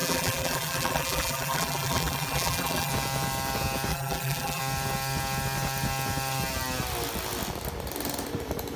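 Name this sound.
model aircraft engine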